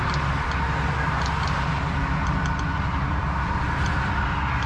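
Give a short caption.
Volvo semi truck's diesel engine idling steadily, heard from inside the cab, with faint light clicks now and then.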